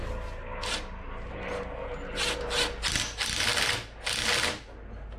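Cordless drill working into the top edge of a wooden barn door: a steady motor whine, then several short, loud bursts about midway through.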